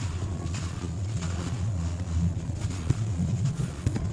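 Fine, soft sand being squeezed and crumbled in the hands, crunching with many small irregular crackles as grains pour through the fingers.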